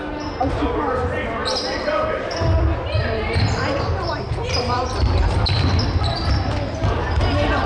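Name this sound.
basketball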